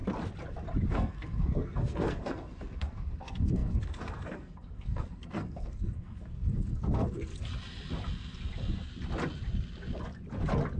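Wind buffeting the microphone in uneven gusts, with water slapping against a small boat's hull.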